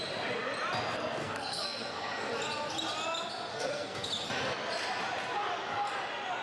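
A basketball game in a large, echoing gym: the ball bounces on a hardwood court amid a steady din of players' and spectators' voices.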